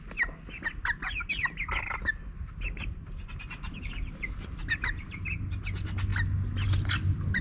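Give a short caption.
A flock of four-week-old meat chickens in a brooder, peeping and chirping in many short, scattered calls.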